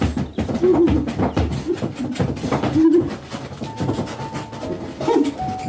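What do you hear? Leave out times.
Rubber boots stomping a fast, rhythmic beat on a floor during a hoedown-style dance, with a few short vocal whoops between the stomps.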